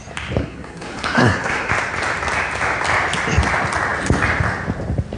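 Brief applause from a small congregation, starting about a second in and stopping after about three and a half seconds.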